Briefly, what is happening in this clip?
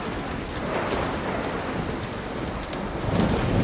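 Thunder rumbling in low, rolling swells over steady rain.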